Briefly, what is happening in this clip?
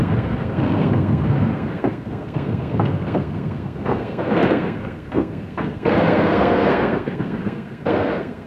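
Battle gunfire on a 1950s film soundtrack: a steady run of rifle shots.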